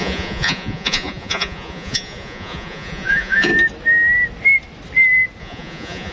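A person whistling a few short, high, steady notes that step slightly upward, in the second half. Several sharp clinks and knocks come before it.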